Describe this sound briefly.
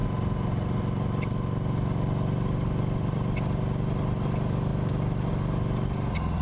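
2008 Harley-Davidson Night Rod Special's liquid-cooled Revolution V-twin running under way, heard close from the rear footpeg.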